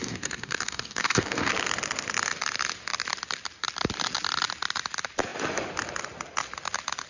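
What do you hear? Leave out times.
Fireworks going off.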